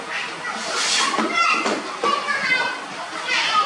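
Baby macaque giving a series of short, high-pitched squeaky calls.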